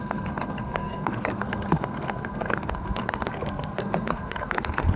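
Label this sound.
rain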